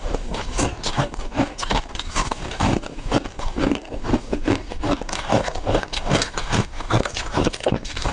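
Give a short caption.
Freezer frost being bitten and chewed.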